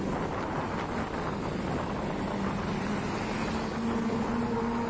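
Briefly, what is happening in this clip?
Steady wind rush on the microphone over the running of a Honda PCX 150 scooter's single-cylinder engine and its tyres on the road, at a steady cruise.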